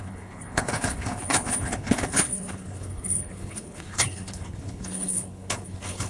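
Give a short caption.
Kubota tractor's diesel engine running under load while the tractor is stuck in mud.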